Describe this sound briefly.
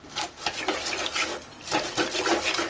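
Soaked rice, broth and ingredients being stirred in a rice cooker's inner pot.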